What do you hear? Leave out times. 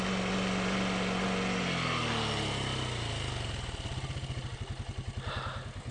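Can-Am Outlander 700 ATV's single-cylinder engine idling with an even, steady thump.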